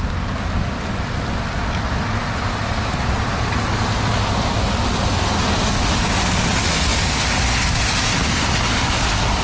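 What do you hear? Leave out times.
Wind buffeting the microphone in a low, unsteady rumble over a steady hiss of rain.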